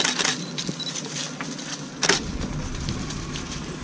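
A DSLR camera shooting at close range: short high focus-confirmation beeps in the first second, and brief shutter clicks, the loudest about two seconds in.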